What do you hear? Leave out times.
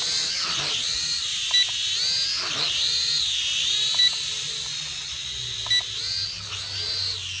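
Small electric motors and propellers of an SKRC Q16 toy quadcopter whining, the pitch wavering up and down as the throttle changes.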